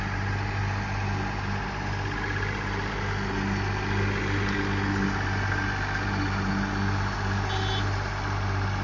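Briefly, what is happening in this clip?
Diesel engines of a slipform concrete kerb machine and a transit mixer truck running steadily while the machine extrudes a concrete road divider.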